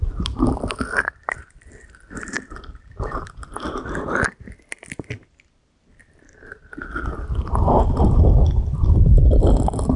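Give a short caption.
A hand rubbing and pressing directly over an ear-shaped ASMR microphone, as if massaging medicine into the ear: a close, muffled rubbing with a deep rumble and crackle.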